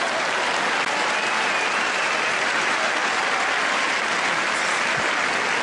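Large audience applauding steadily, an applause break after a comedian's punchline.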